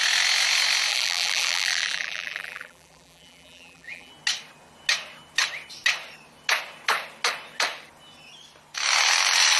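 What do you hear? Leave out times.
A lyrebird mimicking construction work.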